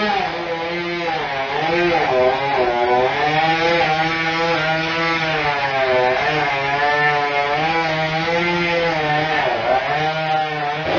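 Chainsaw running under load while cutting, its engine pitch rising and falling as it bites, then dropping off near the end.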